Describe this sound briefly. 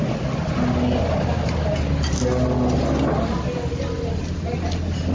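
Scattered clinks of dishes and cutlery on a meal table, with indistinct voices in the background and a steady low hum.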